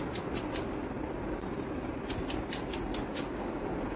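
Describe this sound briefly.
Blush brush bristles sweeping over the cheek: light, quick scratchy ticks in irregular clusters.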